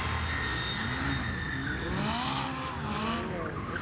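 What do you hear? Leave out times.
McLaren sports car's twin-turbocharged V8 revving up and down repeatedly while the car spins donuts, its rear tyres squealing and skidding as they burn.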